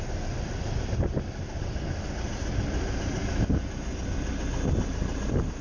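A red London bus passing close alongside, its engine and tyres making a steady low roar, mixed with wind on the microphone. A few short low thumps come about a second in and again in the second half.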